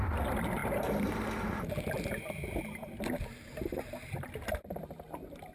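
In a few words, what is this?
scuba bubbles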